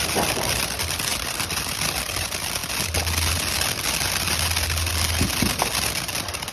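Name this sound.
firework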